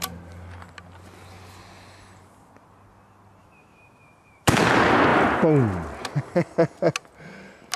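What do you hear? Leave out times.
Original 1880s Remington Rolling Block rifle in .45-70, loaded with black powder: a few light clicks as the cartridge is slid into the chamber and the action is closed.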